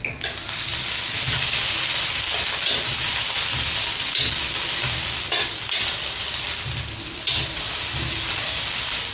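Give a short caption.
Sliced onions sizzling in hot mustard oil in a steel wok, stirred with a metal spatula that scrapes and knocks against the pan several times.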